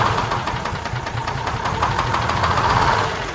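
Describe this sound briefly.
A Detroit Diesel two-stroke diesel engine in a vintage GM bus running just after starting, its pitch rising as it picks up speed.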